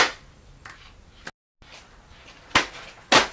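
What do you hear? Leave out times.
Skateboard clacking and slapping on a concrete floor during freestyle tricks: a series of sharp smacks as the deck and wheels come down on the floor, with lighter clicks between them. The run is cut off abruptly several times between takes.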